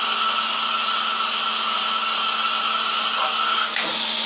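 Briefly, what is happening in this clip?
Ketterer KM 120 vertical machining center running with a steady mechanical hum, broken by three sharp metallic knocks.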